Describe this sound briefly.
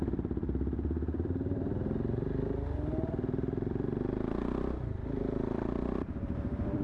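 KTM 690 Duke's single-cylinder engine running through an Akrapovič exhaust while riding in town traffic, its revs rising and falling several times.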